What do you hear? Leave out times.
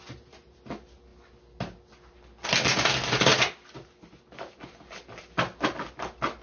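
A deck of oracle cards being handled and shuffled.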